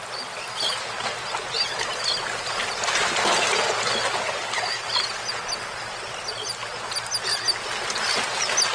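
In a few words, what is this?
outdoor ambience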